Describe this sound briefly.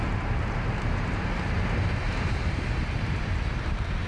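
Steady rumble of city street traffic mixed with wind noise on the microphone.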